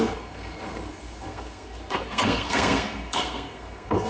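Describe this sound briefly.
Hood of a 2012 Ford Mustang Boss 302 Laguna Seca being unlatched and raised by hand: a series of sharp clicks and clunks of the latch and hood metal.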